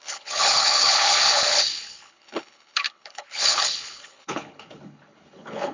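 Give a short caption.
Corded electric drill boring into square steel tubing clamped in a vise.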